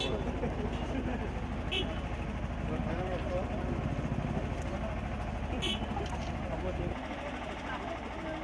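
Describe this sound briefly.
Indistinct chatter of a gathered crowd over a steady low rumble.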